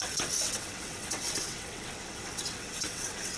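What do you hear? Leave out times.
Broad beans boiling in a copper pot of water on a gas burner: a steady bubbling hiss. Sharp clinks of a metal utensil against the pots come now and then as the beans are lifted out.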